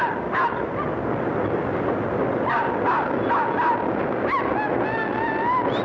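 Steady din of street traffic, with car horns honking several times: short honks about a second in and around three to four seconds, and a longer, slightly rising honk near the end.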